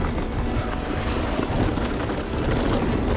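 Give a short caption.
Wind buffeting the microphone over the rumble and rattle of an electric mountain bike on Maxxis Assegai tyres riding a rough dirt trail, with many short knocks and clatters.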